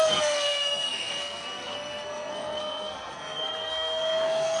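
Detrum 70 mm electric ducted fan of a foam RC jet in flight: a steady high whine that drops slightly in pitch about half a second in, fades a little mid-way, then swells louder again near the end.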